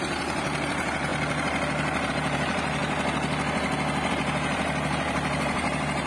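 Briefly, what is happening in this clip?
Diesel engine of an open-frame generator running steadily, just after a cold start.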